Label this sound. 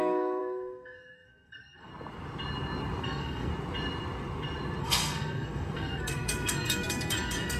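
train horn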